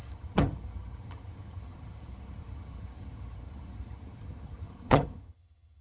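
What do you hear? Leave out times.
A sharp thud.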